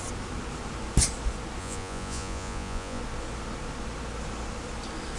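A steady electrical hum and hiss, with one sharp click a little over half a second in as a finger presses a key on a Sony Ericsson Xperia X8 phone, and a few fainter ticks after it.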